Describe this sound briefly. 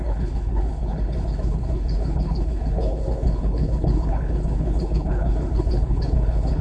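A vehicle engine idling steadily close by, a constant low rumble.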